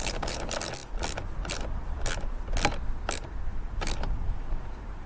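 Socket ratchet clicking as a bolt is tightened down: a quick run of clicks with each back-swing of the handle, slowing to single, spaced clicks about a second in.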